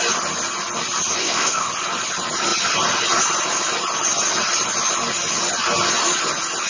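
Belt sander running with a steel cold chisel pressed against the abrasive belt: a steady grinding hiss of metal being ground.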